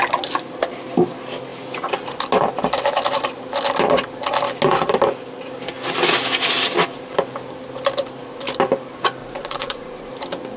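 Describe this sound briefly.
A car's plastic coolant reservoir being scrubbed and turned by hand in a plastic basin: irregular scraping and rubbing with sharp plastic-on-plastic knocks and clicks.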